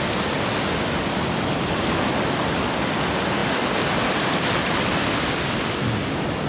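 A steady, even rushing noise, swelling slightly in the middle, with one short click near the end.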